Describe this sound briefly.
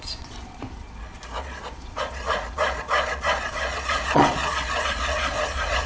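Wire whisk beating a thick flour-and-egg batter in a bowl: fast, rhythmic scraping and slapping strokes.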